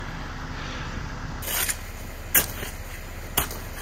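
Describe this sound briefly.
A snow shovel digging into packed snow on a trail, faint.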